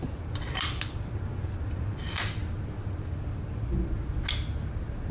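Sharp clicks and taps of hard objects being handled: a quick pair about a second in, the loudest about two and a half seconds in with a short ring, another a couple of seconds later, and a soft knock near the end.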